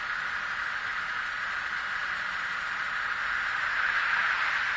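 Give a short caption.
Steady hiss of street noise.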